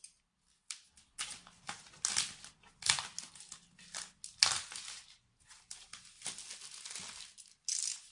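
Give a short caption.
Clear plastic wrap being slit and torn off a plywood mini chest of drawers: irregular short scratching, tearing and crinkling strokes.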